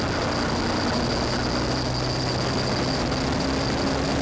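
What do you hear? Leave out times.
BMW R1150GS Adventure's boxer-twin engine running at a steady road speed, with wind and road noise.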